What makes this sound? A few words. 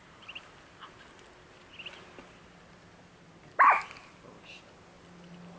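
duckling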